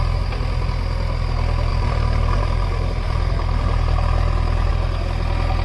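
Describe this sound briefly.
Heavy diesel engine idling steadily, a deep even hum with no revving.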